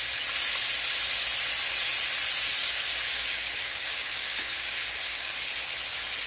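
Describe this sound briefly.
Floured fish pieces frying in hot oil in a wok-shaped pan.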